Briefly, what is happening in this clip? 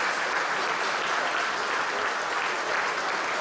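Spectators applauding in a sports hall, a steady wash of clapping.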